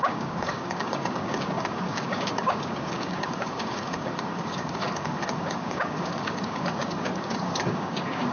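Red-legged partridges pecking at feed pellets in a bowl: a stream of quick, irregular clicks of beaks on pellets and bowl, with three brief chirps at intervals of a few seconds.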